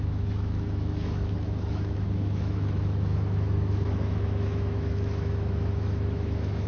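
A motor running steadily: a constant low hum with a fainter, higher steady tone above it.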